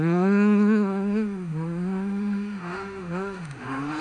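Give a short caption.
Rally cars on a gravel stage, engines revving hard and dropping back again and again through gear changes as each car passes.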